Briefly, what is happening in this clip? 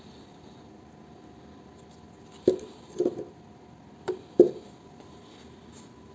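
Electric motor stators being handled and set down on a workbench and against each other.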